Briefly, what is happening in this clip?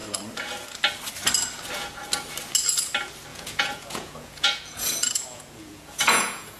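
Repeated metallic clinks and scrapes of a spanner, nuts and steel wire-rope clips being handled on a steel towing cable.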